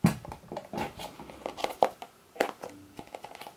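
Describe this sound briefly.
Close handling noise of elastic bands being stretched and a silicone tableware band being fitted around a stacked plastic container.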